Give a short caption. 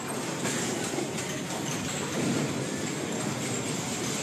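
Bumper cars driving around the rink: a steady rumbling clatter.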